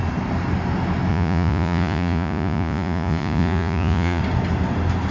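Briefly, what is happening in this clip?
Single-deck London bus heard from inside the saloon while under way.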